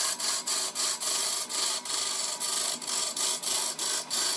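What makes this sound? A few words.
wood lathe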